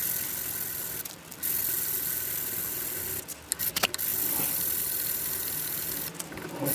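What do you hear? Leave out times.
Sandpaper on a block being rubbed along a wooden knife handle by hand: a steady scratchy hiss in long stretches, broken by brief pauses and a few clicks.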